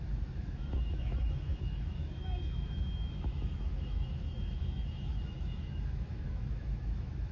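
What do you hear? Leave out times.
Fire engine's mechanical siren winding down.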